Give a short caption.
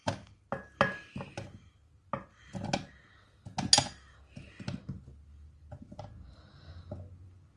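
Countertop blender puréeing cut strawberries. Before it starts there is a scatter of light knocks and clacks.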